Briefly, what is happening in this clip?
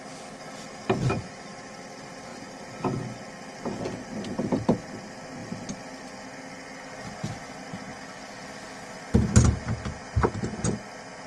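Turning tools knocking and clattering as they are handled and laid on a metal wood-lathe bed, over a steady low hum.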